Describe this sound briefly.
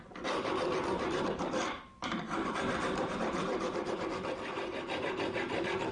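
Small round file cutting the string groove into the horn-capped tip of a yew recurve bow, in quick back-and-forth rasping strokes. The filing runs in spells broken by short pauses.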